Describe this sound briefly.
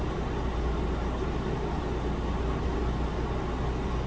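Steady low hum of room air conditioning running, with no other events.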